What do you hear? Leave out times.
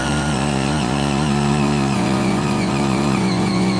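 Ching Yee CY80 mini power tiller's small engine running hard as its rotary tines churn through weedy soil, its pitch wavering with the changing load.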